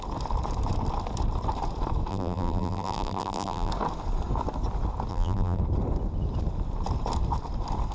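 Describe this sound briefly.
Mountain bike descending a rough dirt trail: a loud, dense rumble of tyres and wind on the microphone, with frequent rattles and knocks from the bike over the ground.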